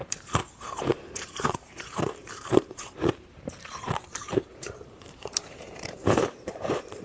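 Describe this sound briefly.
A person chewing and crunching ice close to the microphone, with rapid, irregular crunches going on without a break.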